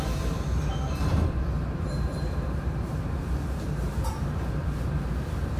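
Nankai 8300 series electric train running on the line, heard on board: a steady rumble of wheels on rail with faint high tones from the traction motors' inverter drive.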